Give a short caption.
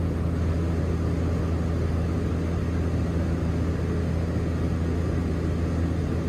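Steady low drone of a DHC-6 Twin Otter's twin turboprop engines and propellers, heard from inside the cabin in flight.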